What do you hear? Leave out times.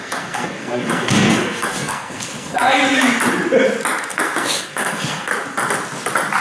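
Table tennis ball clicking repeatedly against paddles and the table during rallies, with voices in the background.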